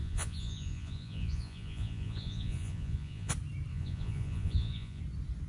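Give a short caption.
Pitching wedge striking a golf ball on a short chip off the grass.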